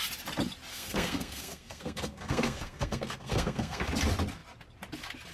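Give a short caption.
Cardboard box and foam packing being handled as a foam-wrapped machine is lifted out and set down on a desk.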